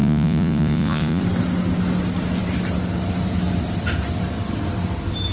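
A steady low hum, with a few faint, short high chirps and light clicks over it.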